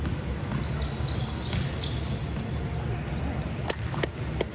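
Basketball being dribbled in a large indoor hall during a game, with a few sharp bounces near the end, over the steady noise of the crowd in the gym.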